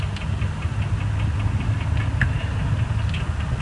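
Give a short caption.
Overheated car engine idling with a fast, even ticking over a low steady rumble.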